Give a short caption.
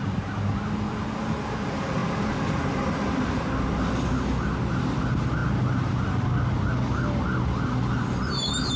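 An emergency vehicle siren sounds a long rising wail.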